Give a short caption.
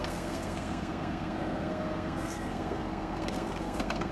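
TYM 2515H compact tractor's diesel engine running steadily while its backhoe digs out a tree root, with scattered cracks and knocks from the bucket working the root and soil.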